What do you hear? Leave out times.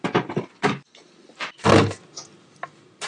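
Scattered short clicks and knocks of kitchen things being handled.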